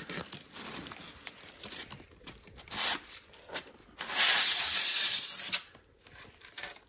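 Styrofoam packing block being pulled out of a cardboard box, scraping and rubbing against the cardboard in one loud burst lasting about a second and a half, a little past the middle. Light cardboard rustling and handling come before it.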